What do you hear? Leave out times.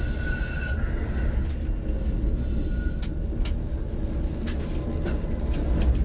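Tram running through the street, heard from on board: the electric drive whines and rises in pitch as the tram gathers speed, and the wheels click over rail joints and points.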